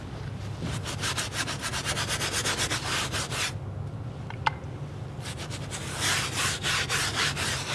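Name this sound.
paintbrush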